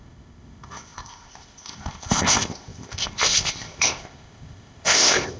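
Paperback picture book being handled close to the microphone: its pages rustle in several short bursts from about two seconds in, with a louder rustle about five seconds in.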